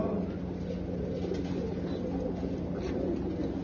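Domestic pigeons cooing, low wavering coos over a steady low hum.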